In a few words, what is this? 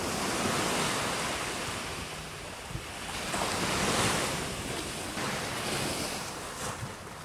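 waves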